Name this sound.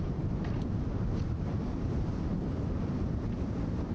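wind noise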